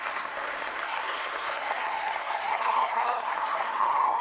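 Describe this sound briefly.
Audience applauding steadily.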